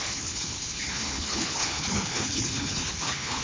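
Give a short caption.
High-pressure water jet from a hose nozzle spraying steadily against a car's body and wheels, rinsing it, its sound swelling and easing a little as the jet is moved over the panels.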